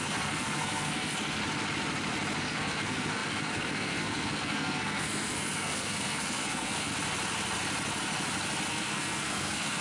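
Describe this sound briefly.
Bandsaw mill running steadily as its blade cuts lengthwise through a teak log: a constant loud machine noise with no pauses.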